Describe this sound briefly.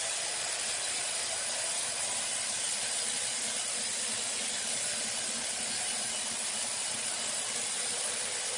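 Large band sawmill running with a steady high hiss and a constant hum underneath, unchanging throughout.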